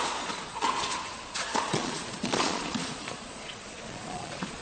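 A tennis rally: the ball is struck by rackets and bounces on the court in a run of sharp pops, about eight hits over the first three seconds.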